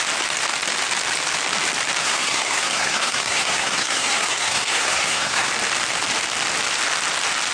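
Steady rain falling outdoors, a loud even hiss with no break.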